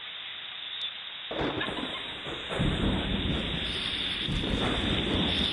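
Steady hiss of rain, joined suddenly about one and a half seconds in by a louder, wavering low rumble.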